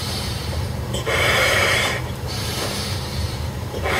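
Breathing while blowing up a large latex balloon by mouth. One loud, hissy breath lasting about a second starts about a second in, and another begins near the end.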